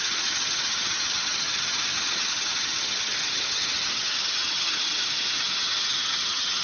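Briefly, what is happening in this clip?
Helium hissing steadily from a helium tank's nozzle into the Air Swimmers shark's plastic envelope as it inflates.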